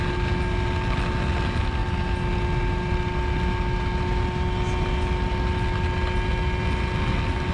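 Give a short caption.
Two-stroke Vespa scooter engine run flat out at a steady high pitch, ridden hard enough to risk seizing it, with wind rumbling on the microphone.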